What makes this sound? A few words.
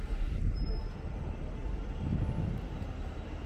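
bus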